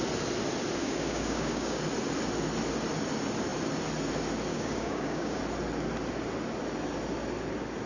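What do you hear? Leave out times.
Tokyo Metro Ginza Line train running on the underground line past the platform, a steady rumble and hiss that slowly fades.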